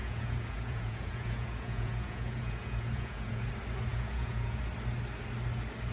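Steady low electrical-type hum with an even hiss: background room noise.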